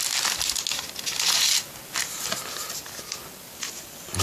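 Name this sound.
card pack wrapper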